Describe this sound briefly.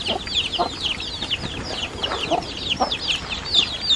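Chickens in a farmyard: a brood of chicks peeping without pause, many quick high falling chirps overlapping.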